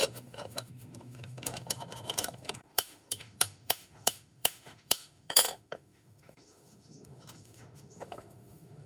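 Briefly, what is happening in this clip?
Steel gears, a shaft and small parts of an antique lathe's gearbox clinking and knocking against each other and the metal housing as they are fitted by hand.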